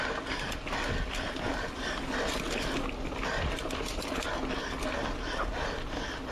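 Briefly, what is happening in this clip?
Mountain bike ridden over a dirt trail: a steady rush of tyre noise with frequent clicks and rattles from the bike over bumps.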